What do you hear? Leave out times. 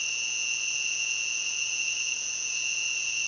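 Crickets trilling steadily in a continuous, high-pitched night chorus with no breaks.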